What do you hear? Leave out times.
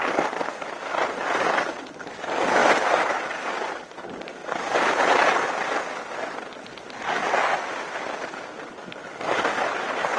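Skis scraping and carving on packed snow.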